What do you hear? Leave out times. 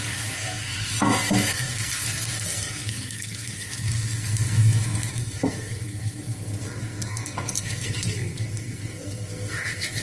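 Thin rice-flour batter sizzling as it is poured into a hot nonstick frying pan and spread with a plastic ladle.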